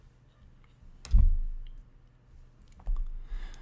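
A sharp click with a low thump about a second in, then a softer knock about three seconds in: a stylus tapping on a pen tablet.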